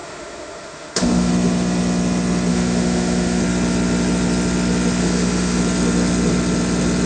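Keurig B3000 brewer's internal pump switches on with a click about half a second in and hums steadily for about six seconds, then shuts off, at the end of the brew cycle.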